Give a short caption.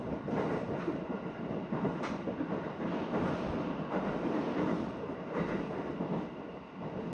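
Electric commuter train running, heard from inside the passenger car: a steady rumble of wheels on the rails with repeated sharp clacks over rail joints.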